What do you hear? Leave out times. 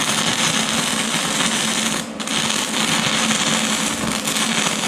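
Stick welding with a 6011 rod at about 70 amps on a Vulcan OmniPro 220: a steady hum.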